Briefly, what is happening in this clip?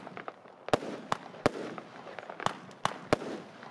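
Panda Magma Burst firework battery firing shot after shot.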